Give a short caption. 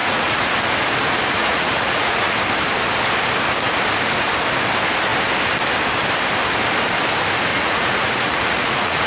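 Steady rush of stream water.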